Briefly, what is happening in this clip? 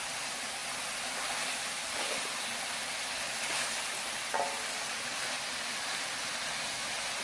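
Water spinach and chicken livers sizzling steadily in an aluminium wok.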